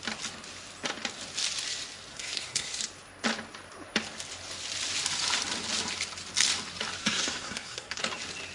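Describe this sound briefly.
Dry black radish seed pods crackling and rustling in irregular bursts as they are crushed between the hands.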